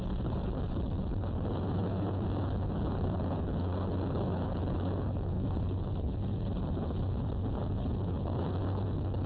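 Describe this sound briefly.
Blade 350 QX quadcopter's four brushless motors and propellers running in flight, a loud steady buzzing hum heard through the onboard camera's microphone. The hum wavers slightly in pitch.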